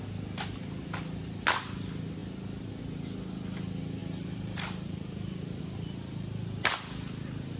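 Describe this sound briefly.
Honor guard rifle drill: sharp, irregular slaps and clacks of hands striking and catching wooden drill rifles, about eight in all.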